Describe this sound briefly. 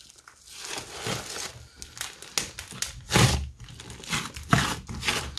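Crunchy slime packed with tiny beads being squeezed, stretched and pressed by hands: dense crackling and popping clicks.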